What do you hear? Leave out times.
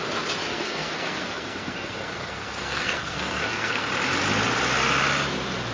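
Traffic noise: vehicle engines running and passing, their pitch rising and falling.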